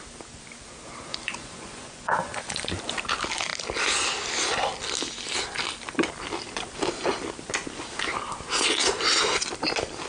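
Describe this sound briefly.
Close-miked biting and chewing of crispy battered fried chicken.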